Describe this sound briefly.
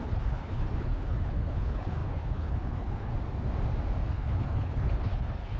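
Wind buffeting the microphone, a steady low rumble, over ocean surf breaking and washing up a sandy beach.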